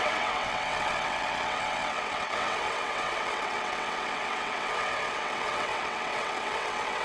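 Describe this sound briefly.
CB radio receiver hissing with band static between transmissions, with several steady whistling tones and faint, wavering distant voices buried in the noise. The S-meter sits near S1: only weak DX signals are coming in.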